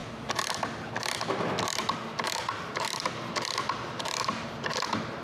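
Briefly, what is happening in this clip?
Hand-operated nutsert (rivet nut) tool clicking as it is worked to set a nutsert in the sheet-metal A-pillar.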